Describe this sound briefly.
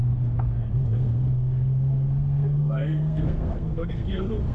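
Car engine heard from inside the cabin while driving: the engine note dips.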